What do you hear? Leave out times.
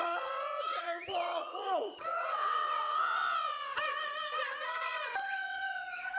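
Young children squealing and shrieking with delight, their high voices gliding up and down and held in long cries, with no clear words.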